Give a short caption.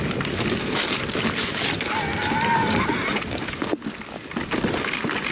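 Electric mountain bike ridden over rough, overgrown singletrack: a continuous crackle of tyres on dirt and debris and brush scraping past.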